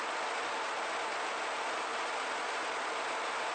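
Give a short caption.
Steady jet engine and rushing-air noise heard inside a fighter jet's cockpit in flight.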